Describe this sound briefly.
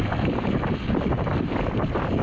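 Mountain bike riding fast over a gravel track: wind rumbling on the microphone over the crunch of tyres on loose gravel and the rattle of the bike.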